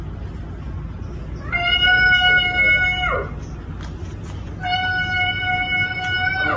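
Long, drawn-out meows: a short falling one at the start, then two of nearly two seconds each, held on one steady pitch and dropping away at the end.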